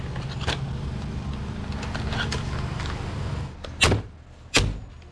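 A large kitchen knife chopping down through a boiled mud crab's shell onto a wooden cutting board: two sharp thuds about two-thirds of a second apart, about four seconds in. Before them a steady low hum runs and fades out just ahead of the chops.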